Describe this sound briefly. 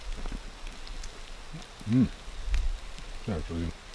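Campfire coals crackling and food sizzling on a wire grill over them: a steady hiss with many small sharp pops scattered through it.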